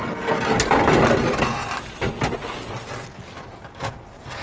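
A four-row aluminium radiator being set down into the truck's radiator support: scraping and rubbing of metal on metal over the first couple of seconds, then a few light knocks as it settles.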